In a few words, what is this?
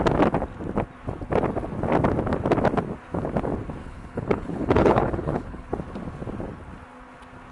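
wind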